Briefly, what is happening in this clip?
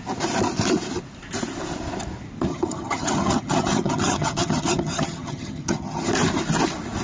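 Cardboard box being cut open and handled: a utility knife slicing along the taped seam.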